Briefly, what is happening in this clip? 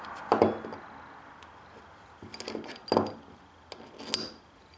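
Small steel hinge plates, a nut and a bolt clinking and knocking as they are handled and set down on a wooden workbench.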